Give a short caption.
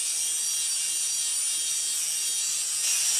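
Milwaukee 4½-inch angle grinder grinding the tool steel of a pair of channel-lock pliers in a spark test.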